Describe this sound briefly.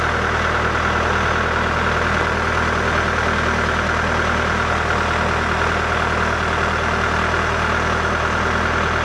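Kubota cab tractor's diesel engine running steadily while it works its loader pallet forks to carry a log.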